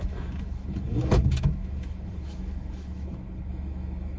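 Car engine idling, a steady low hum heard inside the cabin. About a second in there is a sharp clunk, followed by a smaller knock.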